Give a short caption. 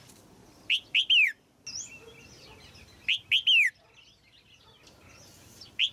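Red-whiskered bulbul calling.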